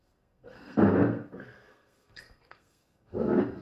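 Two short bursts of clattering handling noise, about a second in and again near the end, with a few faint clicks between: metal parts and tools being picked up and set down on a workbench.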